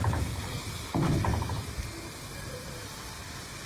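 Curry fish and onions sizzling in oil in a frying pan. A spatula scrapes and clicks against the pan twice, about half a second and a second in.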